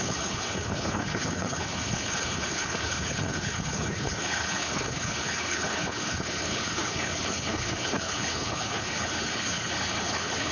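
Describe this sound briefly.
Auto rickshaw (tuk tuk) engine running steadily while under way, heard from inside the open cab, with road noise.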